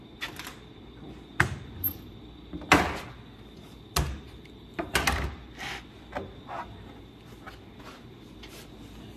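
Irregular knocks, taps and clatters of wooden workpieces and tools being handled and set down on a workbench, about a dozen sharp hits spaced unevenly, over a steady low hum.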